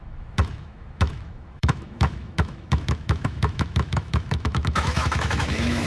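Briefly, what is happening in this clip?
Two basketballs dribbled on asphalt, the bounces starting slow and speeding up until they blur into a rapid patter.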